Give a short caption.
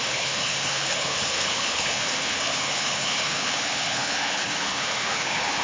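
Vintage tractor engine running steadily at low revs as the tractor drives slowly past.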